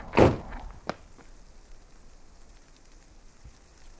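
A car door being shut with a thud about half a second in, followed by a sharp click about half a second later, then only low, steady background noise.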